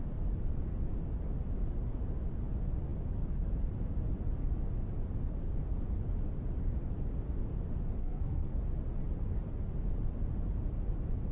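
Steady, even low rumbling noise with no tone or rhythm, the masking noise of a subliminal affirmation track.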